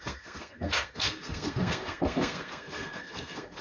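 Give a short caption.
Irregular light clicks, taps and knocks of hand tools and metal parts being handled while a CNY portable embroidery machine is taken apart for servicing. A faint steady high tone sits under them.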